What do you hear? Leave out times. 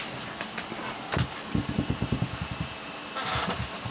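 Close-up handling and movement noise: soft bumps, knocks and rubbing as squirming kittens are moved about on a blanket right by the microphone.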